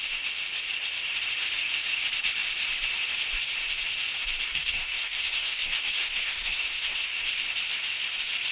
Soundscapes > Indoors
Pressure cooker working Panela de pressão
domestic-sounds, paneladepressao, pressurecooker